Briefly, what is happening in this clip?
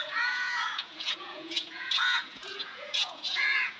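Crows cawing repeatedly in a series of short, harsh calls.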